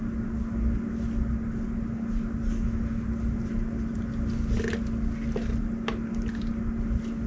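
Low room noise with a steady hum; about five to six seconds in, a few light scrapes and taps as a silicone spatula scrapes the last melted wax out of a plastic measuring jug.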